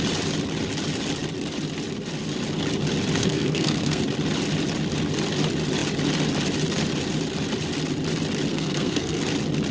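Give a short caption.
Steady noise inside a car driving through heavy rain: rain hitting the roof and windshield and tyres running on the wet road, with the engine running underneath.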